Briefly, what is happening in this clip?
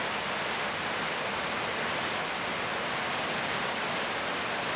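Upper Whitewater Falls, a tall multi-tiered cascade, pouring with a steady, unbroken rush of falling water.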